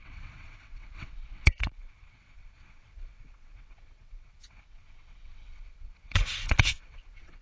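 Handling noise on a chest-mounted camera while a spinning rod and reel are worked: two sharp clicks about one and a half seconds in, then a short loud cluster of knocks and rubbing near the end as the camera is jostled, over a faint steady hiss.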